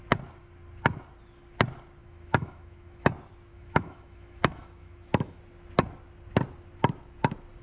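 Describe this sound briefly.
A mallet tapping a marble paver down into its bed, seating it level.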